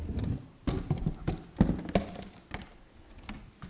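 Scattered knocks and thumps of people moving about on a stage, irregular and a few to the second.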